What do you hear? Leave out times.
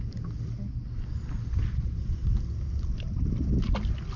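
Small fishing boat drifting on calm water: a steady low rumble of wind and water against the hull, with a few scattered knocks on board and brief faint voices.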